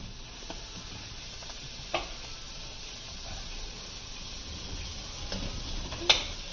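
The last of the vermouth cooking liquid sizzling steadily in a wok around the shrimp, with a few short knocks of a plastic slotted spatula against the pan, the loudest near the end.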